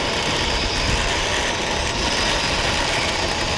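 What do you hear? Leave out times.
Milwaukee powered drain snake running, its motor spinning a steel cable fed into a kitchen sink waste pipe to clear a partial blockage. The motor runs steadily, dipping briefly a few times.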